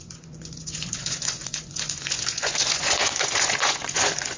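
Clear plastic packaging crinkling and rustling as it is handled around planner dividers. It starts about a second in and gets busier toward the end.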